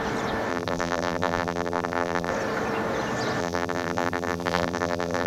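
Steady hum of distant road traffic, with faint short bird chirps scattered through it.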